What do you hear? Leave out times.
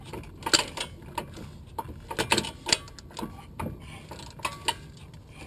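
Wrench clicking in short runs of quick strokes as the rear wheel hub's mounting bolts are backed out from behind the hub, with metal clinks in between.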